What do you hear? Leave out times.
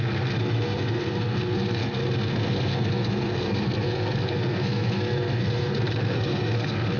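Electric meat grinder running steadily under load as it crushes hard sugar candy through its grinding plate, a continuous motor hum over a dense grinding noise.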